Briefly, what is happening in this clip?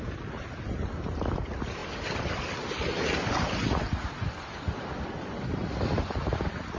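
Wind buffeting the phone's microphone over the wash of shallow sea water.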